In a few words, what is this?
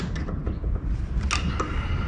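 hand tools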